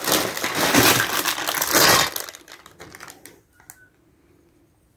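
Clear plastic bags of LEGO DUPLO bricks crinkling as they are handled for about two seconds, followed by a few faint clicks and then near quiet.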